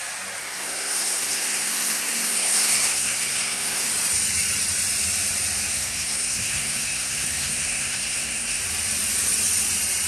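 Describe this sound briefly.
High-pressure foam lance spraying snow foam onto a van.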